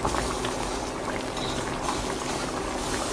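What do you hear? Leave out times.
A pot of liquid boiling steadily on the stove.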